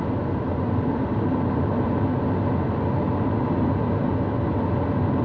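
Steady rush of airflow around an Antares sailplane in flight, heard inside the cockpit as an even, low rumble.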